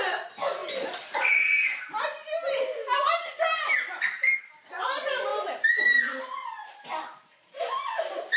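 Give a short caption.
Several young girls' voices talking and crying out over each other, the words unintelligible.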